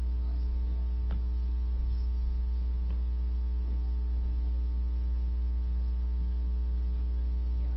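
Steady electrical mains hum with a ladder of higher hum tones from the sound system's audio feed, with a couple of faint knocks.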